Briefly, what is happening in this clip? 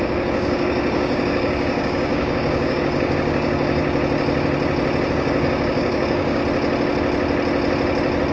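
Solaris Urbino 15 city bus heard from inside.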